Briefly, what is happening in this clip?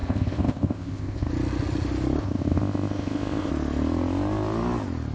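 Yamaha Warrior 350 ATV's single-cylinder four-stroke engine running under way on a dirt trail, its pitch rising and falling again and again as the throttle is rolled on and off through shifts.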